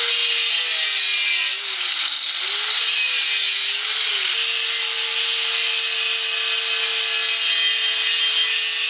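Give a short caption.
Angle grinder running and grinding the teeth off a steel reciprocating saw blade, its pitch sagging and recovering as it is pressed into the metal, with a few short breaks in contact.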